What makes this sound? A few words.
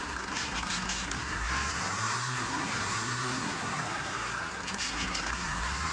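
diesel engine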